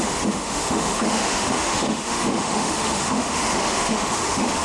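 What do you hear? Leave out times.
Rotary milking parlour running: a steady hiss and rumble from the milking machinery and turning platform.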